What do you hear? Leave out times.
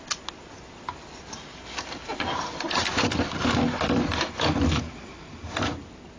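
Light clicks and taps of a soldering iron tip working the solder pads on a TV circuit board while a blown electrolytic capacitor is desoldered.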